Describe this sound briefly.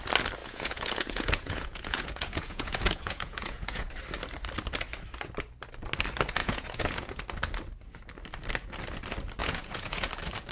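Paper bags being crinkled and crumpled by hand close to the microphone: continuous dense crackling, with a couple of brief pauses.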